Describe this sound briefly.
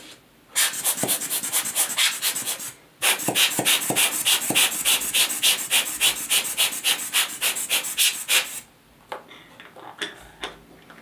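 Rubber air-blower bulb squeezed again and again, blowing dust off a camera lens and UV filter.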